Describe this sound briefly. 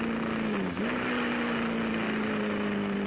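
Onboard sound of a Ducati superbike's V-twin engine running hard on track, its pitch sinking and rising slowly through the corners.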